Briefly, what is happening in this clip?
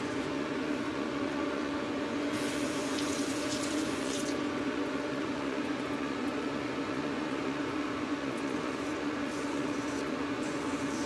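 A steady low mechanical hum, with faint short scrapes of a Gold Dollar 66 straight razor being drawn through shaving lather and stubble.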